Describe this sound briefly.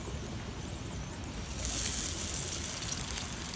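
A wood campfire's embers crackling, with scattered sharp pops over a low rumble.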